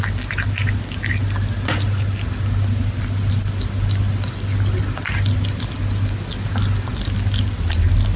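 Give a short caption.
A kitten chewing and licking raw minced meat: faint, irregular wet clicks of jaws and tongue, with a sharper click now and then, over a steady low hum.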